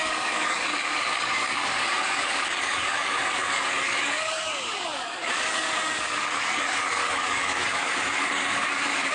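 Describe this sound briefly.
Milwaukee M18 Fuel 16-inch brushless cordless chainsaw cutting through a wooden post.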